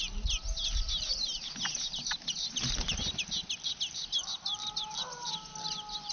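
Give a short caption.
Songbird nestlings begging at the nest, a rapid stream of high-pitched calls while a parent feeds them.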